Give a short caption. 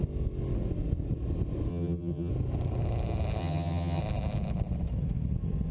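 Aprilia Tuono V4's V4 engine under hard riding, heard from onboard. The revs rise and fall several times: they drop away for corners, climb again on the exit, and break briefly at quick gear changes.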